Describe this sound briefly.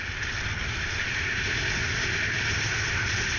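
Skis hissing and scraping over packed, groomed snow on a continuous downhill run, with wind buffeting the action camera's microphone.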